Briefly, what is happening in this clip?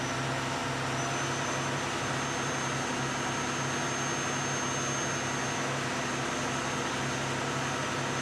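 Fishing trawler's engine and deck winch machinery cut in abruptly and run loudly and steadily, with several steady tones.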